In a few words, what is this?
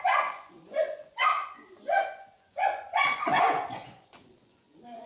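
dog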